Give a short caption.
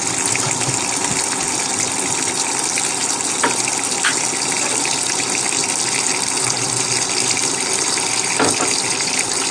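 Water running steadily into the tub of a Giantex EP23113GB top-loading washing machine as it fills for its final rinse, with a few faint clicks.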